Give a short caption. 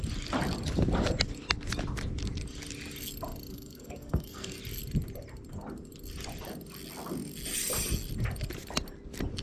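Spinning reel being wound and ticking while a hooked fish is fought in, over a heavy rumble of wind on the microphone.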